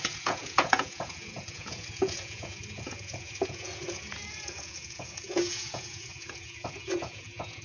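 Marinated chicken pieces frying in butter in a pan: a steady sizzle, broken by irregular clicks and scrapes of a spatula against the pan as the pieces are stirred and lifted out.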